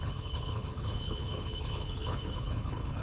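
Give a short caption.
Steady low rumble with indistinct voices in the background.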